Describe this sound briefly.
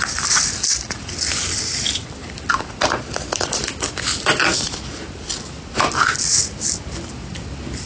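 Plastic toy container being twisted open.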